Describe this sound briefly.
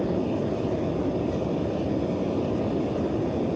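Propane burner of a bucket foundry furnace running steadily, a constant low rush of gas and flame heating a crucible of molten aluminum. A few faint clicks are scattered through it.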